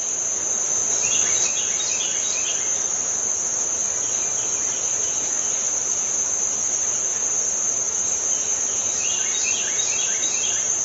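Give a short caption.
Steady high-pitched insect trill.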